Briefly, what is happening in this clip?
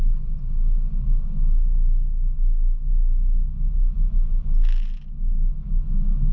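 Jeep Wrangler YJ crawling along a bumpy dirt trail: a steady low rumble of engine and drivetrain picked up by a camera on the hood.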